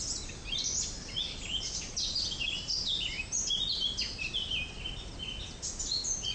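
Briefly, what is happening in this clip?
Several wild birds singing at once in a dense, continuous run of short high chirps and trills, a dawn chorus, over a faint steady low hiss.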